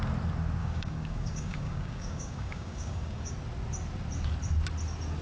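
Short high chirps repeating about twice a second from a small animal, over a steady low rumble, with a few light plastic clicks from small toy construction vehicles being handled.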